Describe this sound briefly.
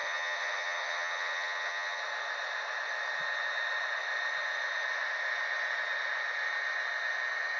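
SoundTraxx Tsunami sound decoders in two HO-scale model diesel locomotives, an SD40-2 and an SD60, playing diesel engine and turbocharger sound through their small onboard speakers, thin and tinny with no low end.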